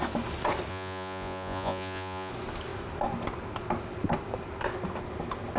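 Irregular metallic clicks and knocks of a motorcycle's rear-wheel parts being handled and fitted by hand, with a few sharper knocks, the loudest about three seconds in and just before the end.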